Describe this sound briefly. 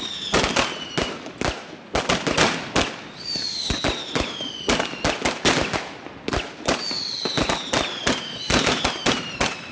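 Mascletà-style firecracker display: dense, rapid strings of firecracker bangs crackling almost without a break.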